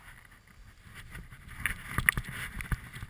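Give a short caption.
Skis swishing through deep powder snow, rising and falling in swells.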